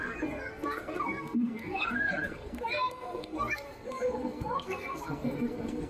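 Children's voices talking, high-pitched and breaking up like speech, throughout.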